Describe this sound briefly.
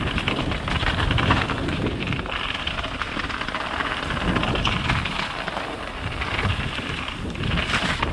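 Wind rushing over the microphone of a rider's camera and the rumble of a mountain bike running fast over a rough trail, with irregular knocks and jolts.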